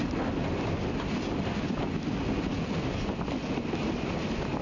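Steam locomotive V-820 running along the line, heard from its cab: a loud, steady mix of locomotive running noise and wheels on the rails.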